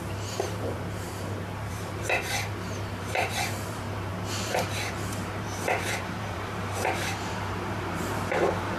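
Kitchen knife cutting cherry tomatoes on a wooden cutting board, the blade knocking on the board at uneven intervals, about seven times, roughly once a second.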